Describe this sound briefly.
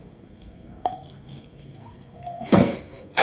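Rubber mallet tapping a glued PVC pipe fitting to seat the joint.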